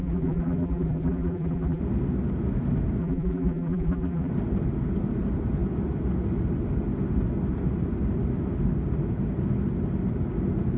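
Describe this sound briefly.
Jet airliner engine and airflow noise heard inside the cabin in the climb after takeoff: a steady, loud low rumble with a faint high whine over it.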